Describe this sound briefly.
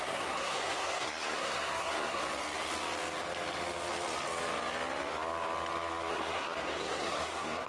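Several 500 cc kart cross buggies racing on a dirt track, their engines revving up and down through the gears as the pack passes.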